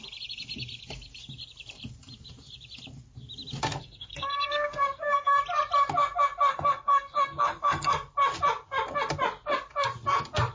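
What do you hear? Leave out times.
Bantam hen and her chicks in a hay nest.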